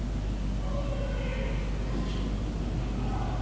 Soundscapes > Indoors
AMBRoom Residential building staircase room tone FK Local
Recording done in a residential building staircase done on a Sunday evening.
residential, staircase, stairway